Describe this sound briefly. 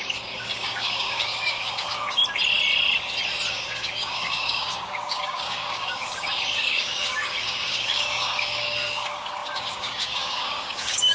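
A large flock of sandhill cranes calling together, many overlapping calls forming a continuous chorus.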